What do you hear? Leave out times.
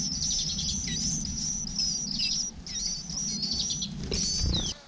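White-eye nestlings chirping continuously with rapid, high-pitched begging calls while being fed at the nest. A few short, soft knocks come from the nest branch, one just before the parent appears to feed them.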